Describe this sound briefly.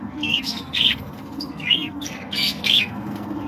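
A flock of budgerigars chirping and chattering, many short high calls overlapping throughout.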